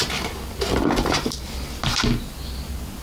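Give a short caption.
A paper takeaway bag and its contents being unpacked: paper rustling and crinkling in irregular bursts, with knocks as cardboard boxes, a foil container and paper sauce packets are set down on a wooden table.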